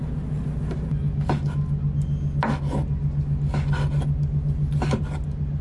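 Chef's knife slicing cooked steak on a wooden cutting board, the blade knocking on the board with each cut, five or six times. A steady low hum runs underneath.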